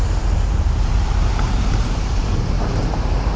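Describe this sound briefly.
Street traffic running past, with a steady low rumble of wind buffeting the microphone.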